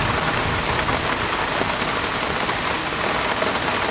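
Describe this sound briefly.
Heavy rain falling steadily, with scattered sharp ticks of nearby drops.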